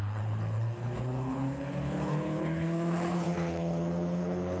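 Exhaust of a 9th-gen Honda Civic Si's 2.4-litre K24 four-cylinder, fitted with an aftermarket cat-back exhaust and a Skunk2 catless downpipe, as the car accelerates hard past. The engine note climbs steadily in pitch, and there is a brief rush of tyre and wind noise as the car passes about three seconds in.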